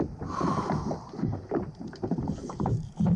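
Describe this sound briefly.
Irregular knocks and water slaps against a plastic fishing kayak.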